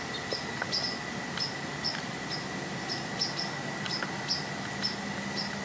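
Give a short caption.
Crickets chirping faintly in a field.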